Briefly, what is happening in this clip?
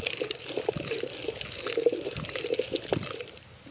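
Thick, wet amla paste squelching as a stone pestle is turned by hand in a traditional stone grinding mortar: a dense wet churning full of small clicks.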